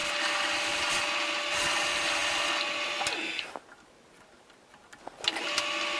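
Small metal lathe running steadily as a cutting tool turns a groove in a knurled metal ring. The sound stops abruptly about three and a half seconds in and comes back a second and a half later.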